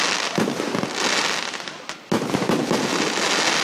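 Aerial fireworks bursting: about five sharp bangs, the loudest about half a second in and just past two seconds, over a steady hissing crackle of burning stars. A short lull comes just before the second loud bang.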